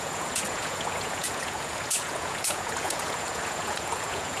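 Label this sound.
digging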